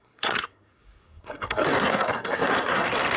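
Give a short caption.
Water in a swimming pool splashing. There are two brief, sharp splashes.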